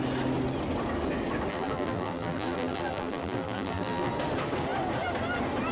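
Roller coaster car rattling and clattering along its track, with a steady low hum that stops about half a second in.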